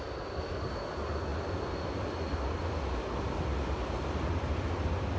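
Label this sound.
freight train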